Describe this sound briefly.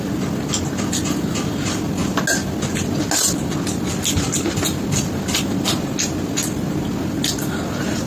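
Steel spoon clinking and scraping against a stainless steel plate of poha.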